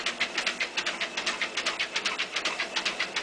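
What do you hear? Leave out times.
An American Staffordshire Terrier's paws patter fast and evenly on a running treadmill belt, over the steady hum of the treadmill's motor.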